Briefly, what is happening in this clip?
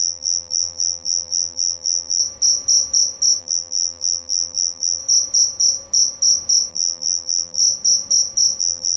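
A male jerabang field cricket chirping loud and clear, stridulating with raised forewings in a steady, even rhythm of high chirps.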